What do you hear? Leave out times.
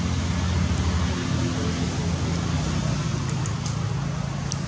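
Steady outdoor background noise with a low motor-like hum, much like distant traffic.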